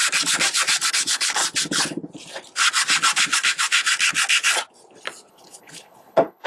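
Fiberglass gutter end cap being hand-sanded with a sheet of sandpaper, scuffing the surface that will take the gutter glue: rapid back-and-forth scratching strokes in two spells with a short pause about one and a half seconds in. The sanding stops a little before four and a half seconds in, followed by a few light knocks.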